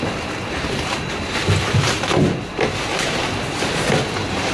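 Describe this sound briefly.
Boat parts being handled inside a large cardboard box: cardboard scraping and rustling, broken by a string of sharp knocks.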